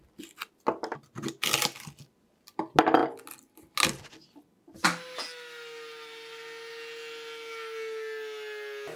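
A chisel prying and splitting loose bark off a small log, with about a dozen sharp cracks and snaps as pieces of bark break away. About two-thirds of the way in a steady machine hum starts, and near the end it changes to the steady hum of a random orbital sander.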